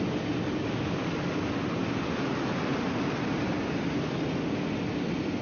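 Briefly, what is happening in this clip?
A train passing on the railway line that runs alongside.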